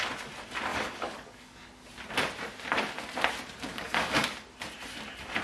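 A clear plastic rain cover crinkling and rustling in irregular bursts as it is pulled and stretched over a pushchair's carrycot.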